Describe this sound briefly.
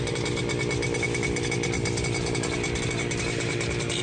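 Romet Motorynka moped's 023 two-stroke single-cylinder engine idling steadily with a fast, even putter.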